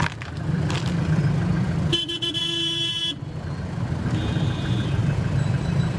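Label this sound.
traffic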